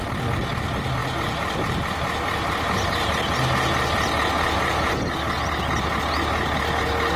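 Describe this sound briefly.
Heavy dump truck's diesel engine running steadily while its tipper body is raised, a constant low hum under broad mechanical noise.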